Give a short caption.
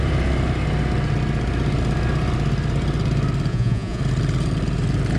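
A 200cc ATV engine running steadily at even revs, its pitch holding level throughout.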